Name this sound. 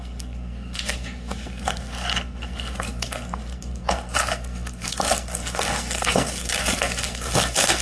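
plastic wrap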